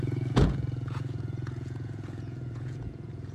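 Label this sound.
vehicle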